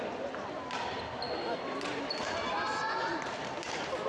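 Badminton rackets hitting shuttlecocks in a gymnasium, a few sharp hits echoing in the hall, with short squeaks of shoes on the wooden court floor, over steady background chatter.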